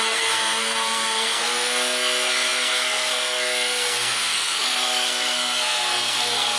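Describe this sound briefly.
Corded DeWalt angle grinder with a cut-off disc running at full speed and cutting through a skid plate. It gives a steady high whine, and its pitch sags and recovers a few times as the disc bites under load.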